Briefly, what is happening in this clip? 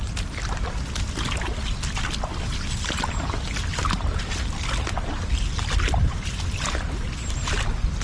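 Steady rainfall.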